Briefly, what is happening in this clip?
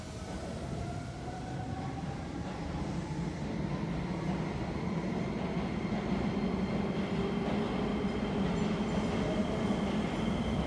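Keisei 3050 series electric train accelerating away from a station platform.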